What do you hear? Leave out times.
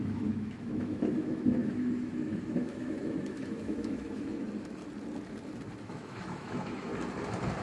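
HO-scale model trains running on the layout's track: small electric motors humming and wheels clattering over the rails.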